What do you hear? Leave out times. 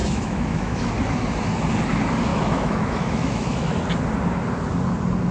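Steady city road traffic noise, cars running past on the street, with two brief drop-outs where the clips are cut together.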